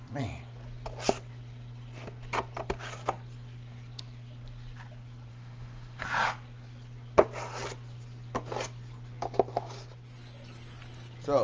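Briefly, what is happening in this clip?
Taping knife spreading joint compound over a drywall crack.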